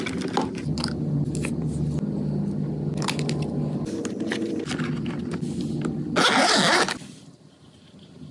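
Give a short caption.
Cosmetic items and zippered toiletry pouches being handled and packed.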